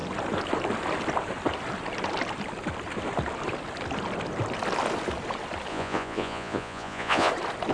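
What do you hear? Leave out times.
Shallow seawater splashing and lapping over a sandy reef flat.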